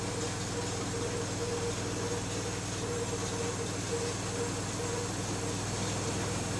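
A homemade bandsaw mill's small engine running steadily with a constant pitch, driving the band blade.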